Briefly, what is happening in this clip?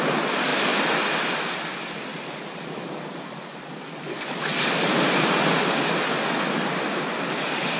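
Small North Sea waves breaking and washing up a sandy beach.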